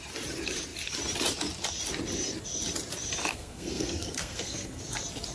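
Light, irregular clicks and rustling of a fishing rod and reel being handled.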